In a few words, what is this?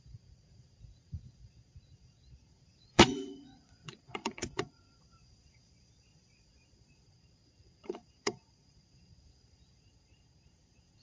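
air rifle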